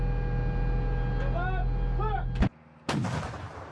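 A steady machinery hum inside the M109 Paladin's crew compartment, with a few short voice calls. About three seconds in comes a single loud shot from the Paladin's 155 mm howitzer, heard from outside, which then fades away.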